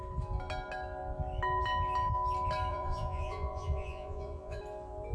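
Chimes struck at irregular moments, several clear tones overlapping and ringing on for seconds, over a low rumble.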